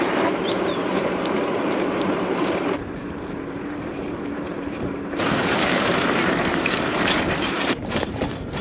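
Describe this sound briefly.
Fiido T1 Pro electric cargo bike being ridden over tarmac and muddy, leaf-strewn trail: tyre rumble and wind on the microphone.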